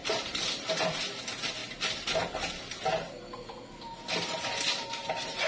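Stainless steel pot and metal kitchenware clinking and scraping as they are handled, a string of short knocks with a quieter stretch about halfway through.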